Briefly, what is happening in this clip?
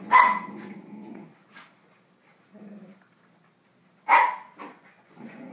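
Corgi puppy barking and growling in play: about six sharp barks, a few close together, with stretches of low, steady growling between them.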